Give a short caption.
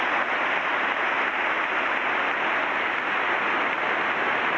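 A large audience applauding in one long, unbroken round, the clapping of hundreds of hands blending into a steady, even roar of applause.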